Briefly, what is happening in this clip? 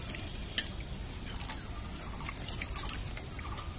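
Knife cutting notches into a watermelon rind, faint small clicks and crunches, with a few short faint bird calls in the background.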